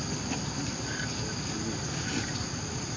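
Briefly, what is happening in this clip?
Steady, high-pitched drone of insects, two even tones held without a break, with a few faint ticks and rustles underneath.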